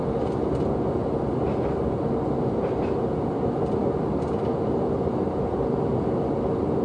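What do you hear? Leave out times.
Diesel railcar of the Tsugaru Railway running steadily at speed, heard from inside the passenger cabin: a constant drone of engine and wheels on rails.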